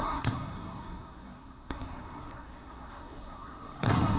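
Aerial firework shells bursting with sharp bangs: a loud bang about half a second in, a fainter one near two seconds, and another loud bang near the end.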